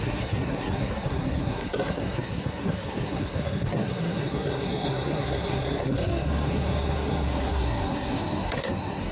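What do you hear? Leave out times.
Steady workshop background noise, broken by a few single sharp clicks and knocks from parts being handled at a car's front wheel arch.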